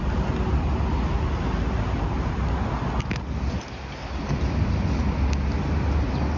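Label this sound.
road traffic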